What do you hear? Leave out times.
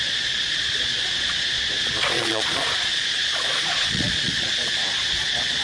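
Steady high-pitched drone of insects.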